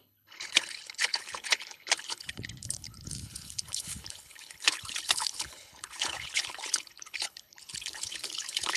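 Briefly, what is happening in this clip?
Water splashing and trickling as a small child scoops water by hand from a plastic bucket onto its face, in irregular splashes.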